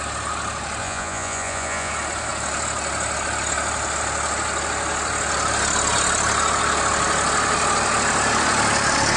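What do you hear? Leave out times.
Tractor diesel engine running steadily under load while working a rotavator through a flooded paddy field.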